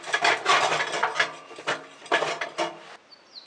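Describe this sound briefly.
Hand saw cutting through a wooden branch in steady back-and-forth strokes.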